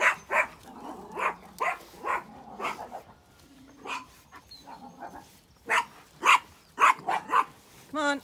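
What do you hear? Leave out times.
Small sheepdog yapping repeatedly in short, sharp, high-pitched barks, coming in quick runs with brief lulls between them.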